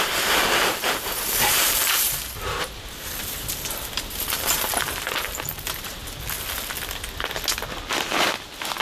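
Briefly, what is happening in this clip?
Rustling with scattered small clinks and knocks, as of gear being handled and moved about.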